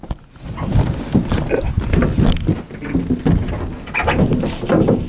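Irregular knocks, clicks and rustling close to the microphone, from movement on the floor of a small metal boat.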